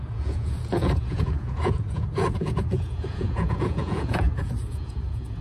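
New cabin air filters being slid by hand into the plastic filter housing behind the glovebox, their frames scraping and rubbing against the housing in short irregular strokes, with a sharper bump about four seconds in.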